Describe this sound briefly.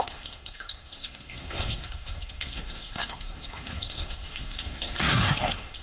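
Water dripping in a cave: scattered single drops falling at irregular intervals.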